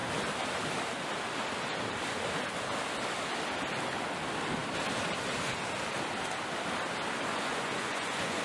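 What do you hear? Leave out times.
Ocean surf.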